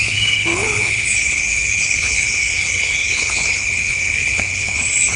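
Steady, high-pitched chorus of insects, unbroken throughout. A brief wavering call sounds once about half a second in.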